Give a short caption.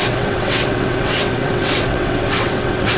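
Steady low hum and faint room noise, with about seven soft, faint swishes spaced irregularly through it.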